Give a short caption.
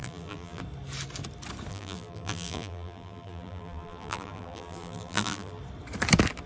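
Hand tools clinking and tapping on a car's disc brake caliper as its pad pins and clips are worked out.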